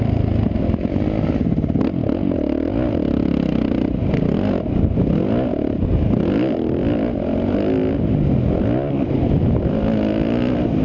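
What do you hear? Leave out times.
Motocross dirt bike engine picked up close by an onboard camera, revving up and down again and again as the rider accelerates and backs off around the track, its pitch rising and falling in repeated sweeps.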